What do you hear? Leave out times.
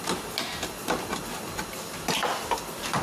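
Plastic retaining clips of a Dodge Journey's rear cargo trim cover popping loose as the cover is pried off with a screwdriver: a run of irregular sharp clicks and snaps.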